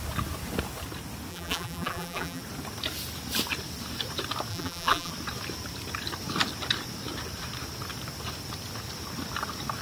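A horse and a raccoon chewing feed side by side: irregular wet crunching and clicking of food between teeth, with a few louder crunches. A faint steady high-pitched tone sits underneath.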